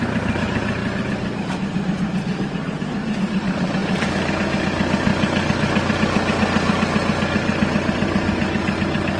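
Volkswagen Caddy van engine idling steadily, with an even pulsing beat.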